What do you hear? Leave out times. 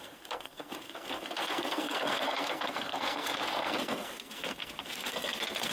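A thin sheet-metal wood-stove pipe being handled.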